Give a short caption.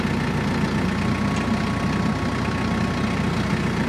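An engine running steadily at a constant speed, with a faint high whine that comes and goes.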